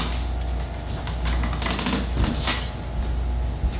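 Soft handling sounds of wet pretzel dough being placed and shaped on a parchment-lined baking sheet: a few brief rustles and scrapes, over a steady low hum.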